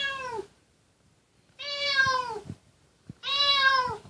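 Domestic cat meowing three times, each meow under a second long and dropping in pitch at its end.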